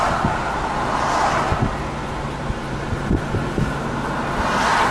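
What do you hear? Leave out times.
Freeway traffic passing close by: four vehicles swish past one after another, each rising and fading, over a steady low hum.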